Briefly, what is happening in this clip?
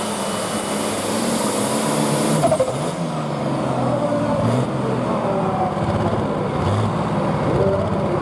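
Super Stock diesel pulling tractor at full power down the track.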